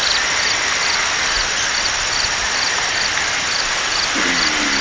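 Insect chirping in a steady rhythm, about two short high chirps a second, over a steady outdoor hiss.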